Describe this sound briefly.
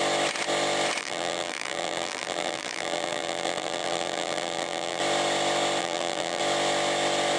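Pneumatic wrench running on the threaded rods of a coil-spring compressor, compressing a front strut's lowering spring.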